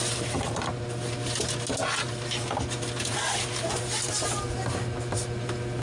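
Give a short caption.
Things being handled and shifted by hand.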